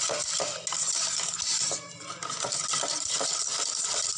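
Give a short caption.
Wire balloon whisk beating thick martabak batter in a bowl.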